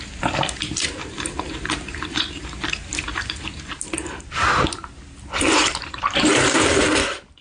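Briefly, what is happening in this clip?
Close-miked eating sounds: wet chewing of stew and glass noodles with many fine, sticky mouth clicks. There are a few louder slurps.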